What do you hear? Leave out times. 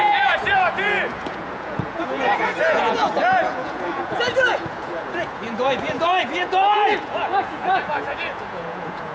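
Players and coaches shouting short calls across an open football pitch during play, in separate bursts with quieter gaps, and a few sharp knocks of the ball being kicked.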